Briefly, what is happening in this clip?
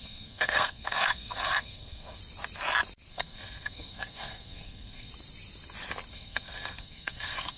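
Kitchen knife chopping small red onions and green chillies on a wooden cutting board.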